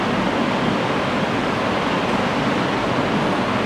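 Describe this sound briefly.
Steady, even hiss of background noise with no distinct knocks, clicks or voices.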